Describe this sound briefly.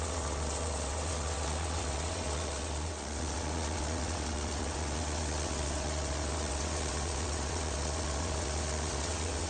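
Ford 3610 tractor's three-cylinder diesel engine running steadily at working speed, driving a wheat thresher through its PTO, with the thresher running alongside.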